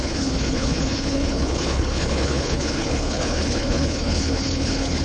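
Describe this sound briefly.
Volvo B7TL double-decker bus on the move, heard from the upper deck: a steady drone of engine and road noise with a low hum.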